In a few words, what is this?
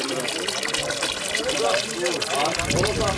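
water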